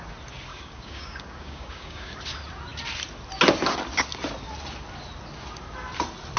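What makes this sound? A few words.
fowl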